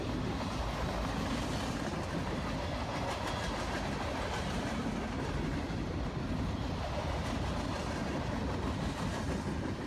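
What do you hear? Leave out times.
Freight train of tank cars, gondolas and autorack cars rolling past, a steady loud rumble with the wheels clicking over rail joints.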